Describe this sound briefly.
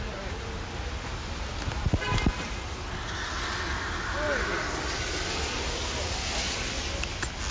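Street traffic on a wet road.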